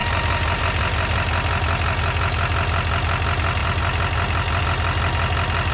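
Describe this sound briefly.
Warm 7.3 L Power Stroke V8 turbodiesel idling at about 700 rpm with its valve covers off, a steady, even diesel clatter.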